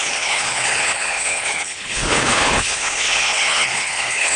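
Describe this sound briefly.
Small handheld electric circular saw cutting PVC pipe into short lengths. The motor runs with a whine that repeatedly sinks in pitch, broken by several loud rasps as the blade goes through the pipe.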